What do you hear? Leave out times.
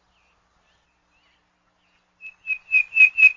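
A small songbird calling.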